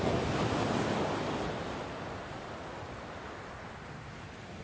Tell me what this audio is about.
Felixstowe beach waves close stones seagulls stereo
Field recording of waves breaking on Felixstowe Beach in Suffolk, England. Recorded using a stereo microphone and Zoom H4 recorder close to the water to try and capture the spray from the waves. Wind shield was used but a little bit of wind exists on the recording with a HPF used to minimise rumble. This recording also features some distant seagulls.
wind, Stereo, stones, Suffolk, Ocean, Sea, Felixstowe, nature, Field-Recording, Beach, seagulls, Waves, England, spray, Water, Summer, north-sea